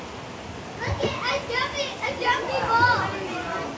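Children's voices chattering and calling, starting about a second in, over a steady background hiss.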